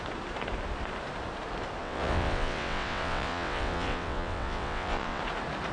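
Steady rushing and splashing of a mountain stream. A gust of wind buffets the microphone about two and a half seconds in.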